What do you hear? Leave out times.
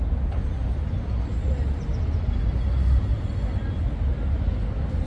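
Steady city street traffic noise with a heavy low rumble, and indistinct voices of people nearby.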